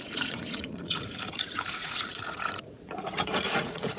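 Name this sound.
pouring water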